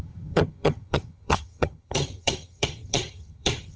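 Makeup brush tapped against the microphone up close: a quick, slightly uneven series of sharp taps, about three a second.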